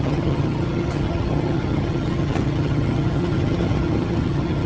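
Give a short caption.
Steady cabin noise of a Boeing 777 airliner rolling out on the runway after landing: the rumble of the wheels and engines, with a steady low hum throughout.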